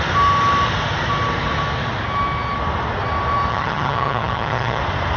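Backup alarm of a heavy tank truck beeping about once a second while it reverses, over the steady running of the truck's diesel engine.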